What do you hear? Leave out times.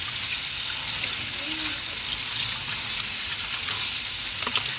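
Tap water running and splashing onto plastic paint palettes in a stainless steel sink as they are rubbed clean by hand, a steady spattering hiss. A few light knocks as the palettes bump together.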